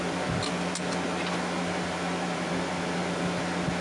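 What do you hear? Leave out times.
Steady low hum of shop machinery, with a few light ticks as a scribe marks a brass knife guard held in a vise.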